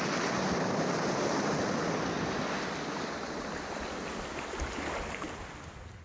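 Sea surf washing on the shore, with wind on the microphone: a wave swells about half a second in and slowly dies away, and the sound cuts off abruptly near the end.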